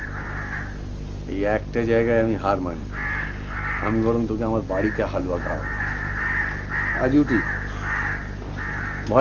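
House crows cawing repeatedly, with a person's voice heard in short bursts in between.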